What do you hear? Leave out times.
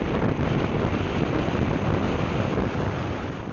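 Strong wind buffeting the microphone.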